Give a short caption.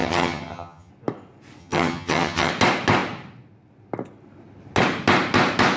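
Hammer blows on a wooden block, driving a new 6005 ball bearing into the hub of a plastic belt pulley. The blows come in three quick runs of about five strikes each, with short pauses between.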